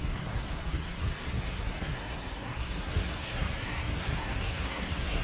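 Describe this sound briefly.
Steady rushing noise of wind buffeting a bicycle-mounted camera's microphone while riding, mixed with the hiss of tyres on a wet road.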